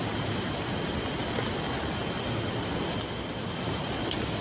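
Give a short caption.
Night insects chirring steadily in a continuous high drone.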